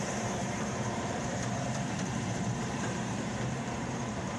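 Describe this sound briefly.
Steady drone of boiler-room machinery running: the boilers' burner blowers and motors, with a constant hum under a broad roar.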